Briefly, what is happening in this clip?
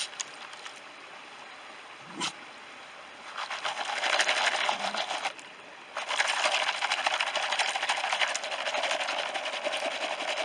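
Shallow stream running steadily.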